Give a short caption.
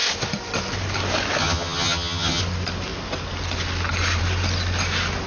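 Small hand hoe chopping and scraping into dry garden soil: a run of short knocks and scrapes.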